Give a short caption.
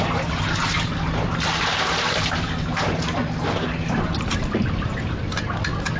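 Water pouring and splashing in two loud bursts.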